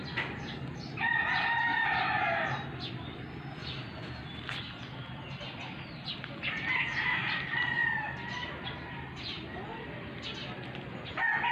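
Rooster crowing three times, each crow about a second and a half long, over a faint steady low hum.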